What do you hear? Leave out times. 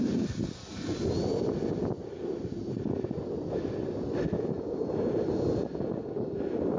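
Electric RC model plane (a Dynam Beaver) flying overhead.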